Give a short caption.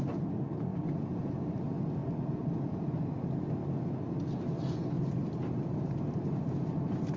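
Steady cabin roar inside an Airbus A330-300 on final approach: its Rolls-Royce Trent 700 engines at approach power and the rush of air past the airframe, heard from a window seat over the wing.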